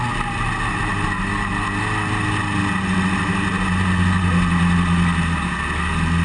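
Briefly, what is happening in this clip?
Open-wheel dirt race car's engine, heard from the car itself, running at low speed as the car rolls slowly.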